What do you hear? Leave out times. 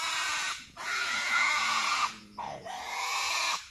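A piglet screaming in distress while held down for castration: about seven long, high-pitched squeals, each broken off by a quick breath.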